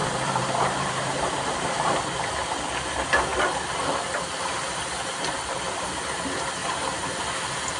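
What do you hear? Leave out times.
Potato fries deep-frying in hot oil in a wok.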